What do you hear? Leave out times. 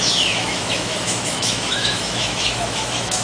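Morning birdsong.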